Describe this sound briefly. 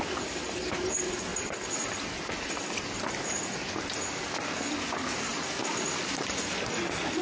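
Footsteps of several people walking on a paved path, a steady run of light shoe scuffs and taps.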